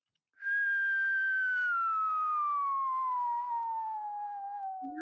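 A person whistling one long, smooth note that slides steadily down in pitch over about four and a half seconds. A short rising vocal glide follows just before the end.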